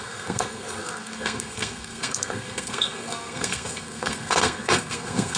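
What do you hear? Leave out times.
Scattered light knocks and clicks.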